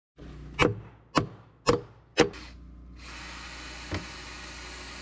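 Four sharp hammer blows on a wooden coop frame, about two a second, followed by a steady hiss with one faint knock.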